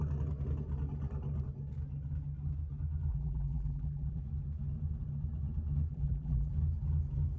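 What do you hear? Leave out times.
LS-swapped V8 on Holley Terminator X EFI idling with an uneven, choppy lope, the idle chop table swinging ignition timing back and forth about 20 degrees around a 750 RPM target.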